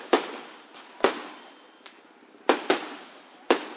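Aerial fireworks shells bursting overhead: about six sharp bangs at irregular intervals, two pairs in quick succession, each trailing off in a fading echo.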